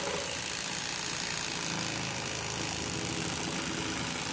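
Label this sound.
reciprocating saw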